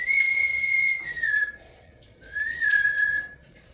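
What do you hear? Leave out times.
A person whistling a slow, wandering tune in short phrases, the notes stepping up and down. Water splashes and drips in between as a guinea pig is washed by hand.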